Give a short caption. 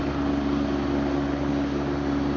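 RNZAF AgustaWestland A109 helicopter running on the ground, its twin turbine engines and rotor making a steady low hum over a rushing whoosh that holds unchanged, as it waits to take off.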